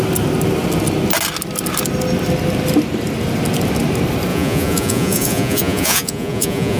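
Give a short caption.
Light metallic clinking of a steel T-handle socket wrench working the hub-cap bolts of a heavy truck's wheel hub, with two sharper clanks, over a steady low hum.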